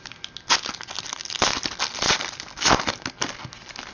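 Trading-card pack wrappers crinkling and tearing as packs are ripped open by hand, with a rapid patter of crackles and three louder rips about one and a half, two and three seconds in.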